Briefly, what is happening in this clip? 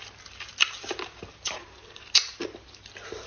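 Thin sheets of clear ice being bitten and chewed: rapid, irregular sharp cracks and crunches as the ice snaps between the teeth.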